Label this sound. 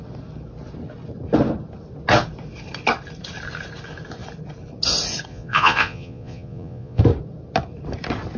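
sewing machine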